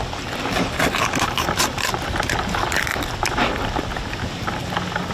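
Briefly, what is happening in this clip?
Fillet knife cutting through a bonito's skin and flesh, with the fish handled on a plastic table.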